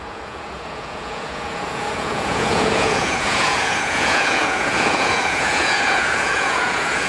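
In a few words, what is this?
train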